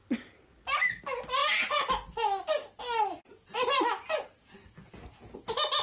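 Toddler laughing in a series of high-pitched giggles and squeals, with a quick run of laughs near the end.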